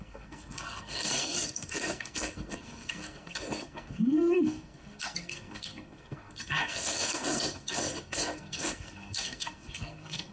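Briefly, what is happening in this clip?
Close-up eating sounds: wet slurping of sauce and chewing of skewered seafood pulled off a bamboo skewer, coming in three longer slurps with smacking clicks between.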